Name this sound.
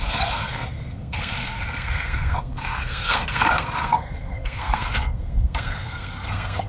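scraping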